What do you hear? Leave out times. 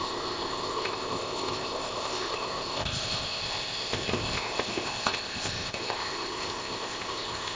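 Steady hissing of the stove under a pot of simmering coconut-milk curry, with a metal ladle stirring in the stainless-steel pot.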